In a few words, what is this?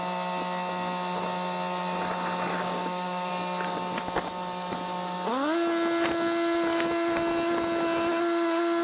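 tractor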